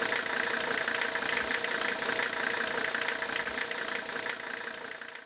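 Diesel engine idling with a rapid clatter, fading out near the end and then cutting off.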